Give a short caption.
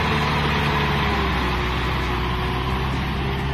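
Kubota M6040SU tractor's four-cylinder diesel engine running steadily under load while it pulls a rotary tiller through wet rice-paddy mud.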